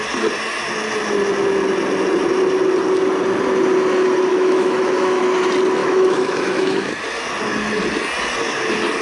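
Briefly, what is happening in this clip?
Immersion blender running continuously, puréeing a tomato, butter and cream sauce in a pot.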